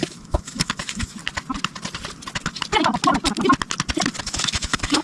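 Dry sticks and twigs knocking together and snapping as firewood is handled, a quick irregular run of sharp cracks and clicks.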